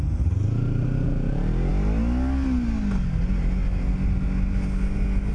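Kawasaki Ninja 300's parallel-twin engine revving up under acceleration for about two seconds, then the revs fall back and hold steady as the bike cruises, over a low rumble.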